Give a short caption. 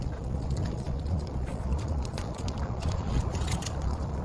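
Hot water poured from a stainless steel Kelly Kettle into a mug, the pour rising slightly in pitch as it goes on, with light metal clinks from handling the kettle.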